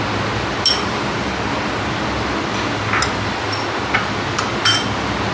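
A spoon clinking against a glass bowl and a steel mixer jar as chopped ginger is spooned in: one sharper ringing clink about half a second in, then several lighter taps near the end, over a steady faint hiss.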